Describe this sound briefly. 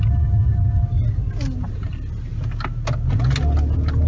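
Car engine and road rumble heard from inside the cabin. It eases off for a moment.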